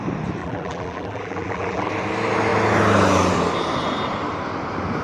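A motor vehicle passing close by over a steady traffic hum. Its engine note swells to a peak about two and a half seconds in, falls slightly in pitch and fades.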